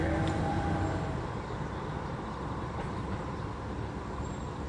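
Regional passenger train running and approaching: a low rumble with a few steady mechanical tones in the first second, easing into a steadier, slightly quieter rumble.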